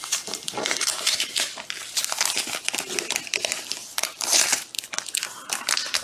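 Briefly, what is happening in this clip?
Trading card foil packs being torn open and cards handled, with bursts of crinkling and tearing throughout.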